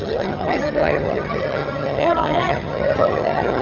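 Overlapping chatter of a small crowd of people talking at once, with one voice standing out about two seconds in.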